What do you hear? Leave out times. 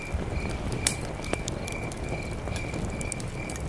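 Wood fire crackling with scattered sharp pops.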